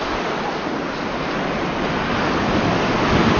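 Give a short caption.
Small surf breaking and washing up on a sandy shore, a steady rushing wash, with wind now and then buffeting the microphone.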